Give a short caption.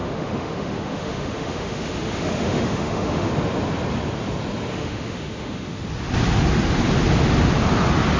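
Sea surf breaking and washing up a sandy beach, a continuous rushing that swells and ebbs with the waves.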